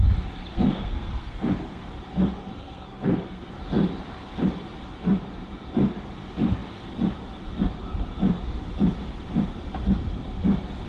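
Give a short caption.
SR U class two-cylinder 2-6-0 steam locomotive pulling away with a train.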